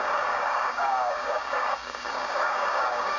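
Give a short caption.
Kenwood TR-7950 2 m FM transceiver receiving the AO-85 (Fox-1A) cubesat's FM repeater downlink on 145.980 MHz: a steady loud rush of FM noise.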